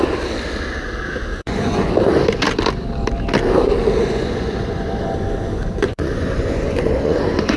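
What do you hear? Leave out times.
Skateboard wheels rolling on concrete, broken by several sharp clacks from the board striking the ground and ramp edges.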